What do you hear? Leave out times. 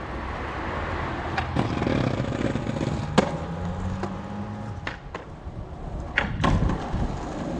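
Skateboard wheels rolling over rough asphalt with a steady rumble, broken by several sharp clacks of the board slapping the ground as the tail is popped and the board lands.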